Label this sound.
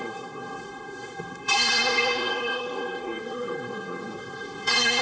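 church bell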